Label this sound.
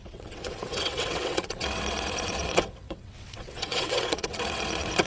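telephone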